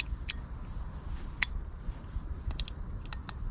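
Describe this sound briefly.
Small, sharp metallic clicks and ticks from a stuck bottle-opener attachment being picked at with fingernails.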